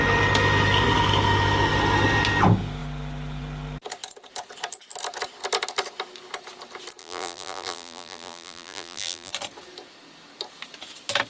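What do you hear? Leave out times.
Workshop machine tool running.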